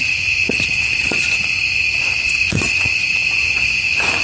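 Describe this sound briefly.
A steady high chirring of evening insects, with scattered sharp pops and crackles from a wood campfire.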